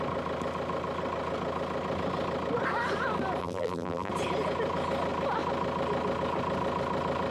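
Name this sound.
car engine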